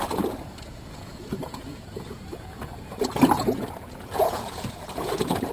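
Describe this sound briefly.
Sea water lapping and slapping against the stern and outboard legs of a drifting boat in irregular splashes.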